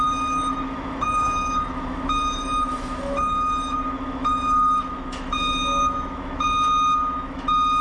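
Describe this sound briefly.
A farm machine's reversing alarm beeping steadily in an even rhythm over a running diesel engine.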